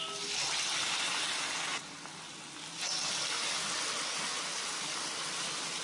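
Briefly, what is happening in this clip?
Cassava balls deep-frying in hot oil in a wok: a steady sizzle and bubbling that steps louder and quieter a few times.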